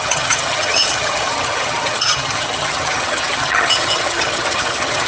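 Pan of mashed tofu, shrimp and thickened chicken broth cooking on the stove with a steady sizzling hiss as beaten eggs go in. A few light taps in the first second, and a sharper knock about four seconds in.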